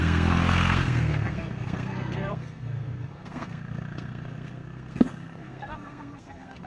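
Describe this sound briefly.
Motorcycles passing close by on the road, their engines swelling and fading.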